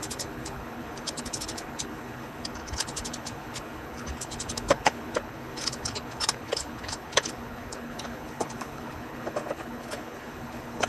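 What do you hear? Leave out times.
Metal hand tools clinking and clicking as spark plugs are fitted into an engine's cylinder head with a socket and extension.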